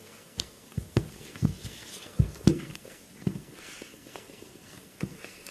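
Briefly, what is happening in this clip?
Handling noises from tucking cotton wicks into the coil of a box-mod vape's rebuildable atomizer with tweezers: scattered soft knocks and clicks of the mod and tweezers, with light rustling of cotton.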